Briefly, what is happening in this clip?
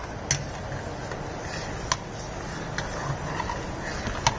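Milk boiling in a steel pot on a gas stove, a steady hiss, with about five sharp metal clicks spread through as a spoon works condensed milk out of a tin can into the pot.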